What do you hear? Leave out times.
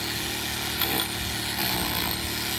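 Portable generator running steadily while an electric hammer drill hammers at the fallen masonry wall in repeated spells of rapid knocking.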